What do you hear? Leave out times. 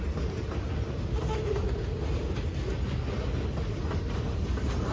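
Freight train boxcars rolling past, their steel wheels on the rails making a steady low rumble.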